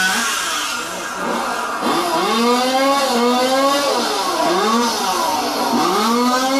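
Modified two-stroke competition chainsaw running at high revs through a log. Its pitch sags under load and climbs back several times as the chain bites and clears the cut.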